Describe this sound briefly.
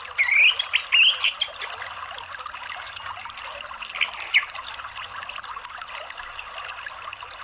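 Steady trickle of running stream water.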